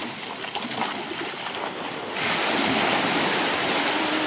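Shallow water washing and splashing at the shoreline as a shark is hauled from the shallows onto the sand, growing louder about halfway through.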